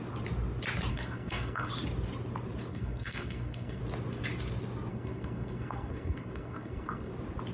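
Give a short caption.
Small plastic clicks, taps and rustles as a child's fingers twist and pick at a PJ Masks Smashems toy capsule.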